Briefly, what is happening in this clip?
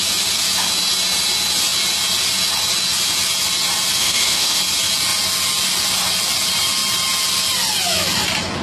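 Electric motor driving a telescopic material lift as it raises an air-conditioner outdoor unit.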